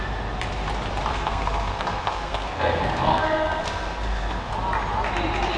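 Badminton rally: a few sharp racket-on-shuttlecock hits spaced a second or more apart, with squeaking shoes on the court floor and hall ambience.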